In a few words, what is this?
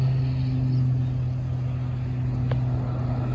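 aircraft engine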